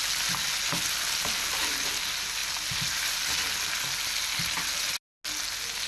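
Sliced onions sizzling steadily as they fry in oil in a pan, with a metal spoon stirring them and clicking against the pan now and then. The sound cuts out for a moment about five seconds in.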